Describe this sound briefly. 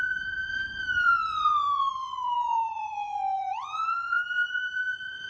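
Low street-traffic rumble.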